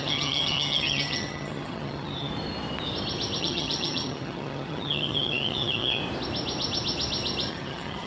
early morning, Bird sounds, Chicken sounds
Zoom H2n MS+XY
Nantou County, Puli Township, 水上巷, 19 April 2016, 05:21